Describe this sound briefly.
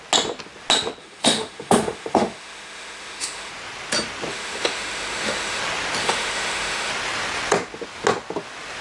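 Hammer striking a wood chisel to chop into a timber beam.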